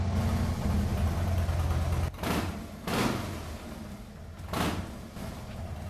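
Harley-Davidson Super Glide's V-twin engine running, with a steady deep note, blipped with the throttle three times, about two, two and a half and four and a half seconds in.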